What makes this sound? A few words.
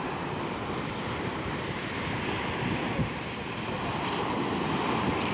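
surf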